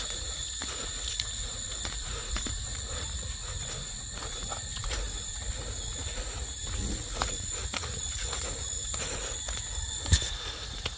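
A steady, high-pitched chorus of insects, with scattered light clicks and a low rumble underneath. A sharp click comes near the end, and the chorus then drops away.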